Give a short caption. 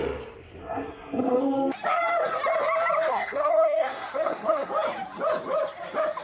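A dog barking and yipping.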